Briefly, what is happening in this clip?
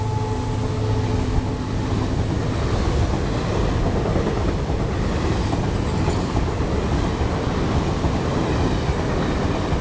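Express train passing at speed on a station through line: a steady rush of coach wheels clattering over rail joints.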